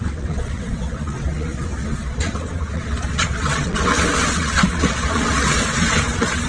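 Water splashing and sloshing as a man plunges fully under the cold water of a plunge pool and surges back up, starting about three seconds in and loudest about halfway through, over a steady low background rumble.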